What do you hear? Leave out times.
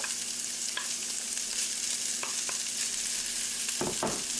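Leftover rice and mixed vegetables sizzling in oil in a wok while a wooden spatula stirs and scrapes them around, with scattered clicks of the spatula against the pan.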